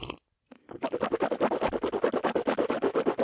sip and mouth swish
Water sip with mouth swish. Recorded on RE-20 in treated room.
Thank you for using my sound for your project.
bar, drink, drinking, human, liquid, male, man, mouth, mouth-wash, sip, sipping, slurp, swish, swishing, water